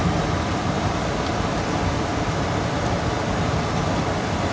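A vehicle driving slowly, heard from inside its cab: a steady, mostly low-pitched rumble of engine and road noise.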